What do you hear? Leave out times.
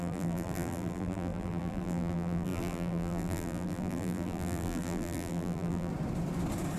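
Regional passenger train running, heard from inside the carriage: a steady low rumble of wheels and running gear, with scattered short clicks.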